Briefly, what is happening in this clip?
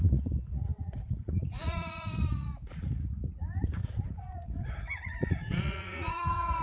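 Sheep in a flock bleating, several long quavering calls from different animals.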